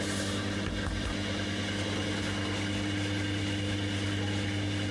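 Electric udon dough-rolling machine running steadily with a low hum as the dough sheet passes through its rollers on the final rolling pass, with a couple of brief knocks about half a second in.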